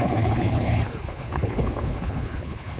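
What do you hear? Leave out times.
Pickup trucks driving past.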